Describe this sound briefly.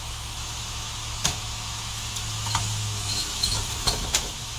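Mack MR garbage truck with a McNeilus rear-loader packer running its compaction cycle: the engine held at raised revs to drive the hydraulics, with a steady whine and hiss.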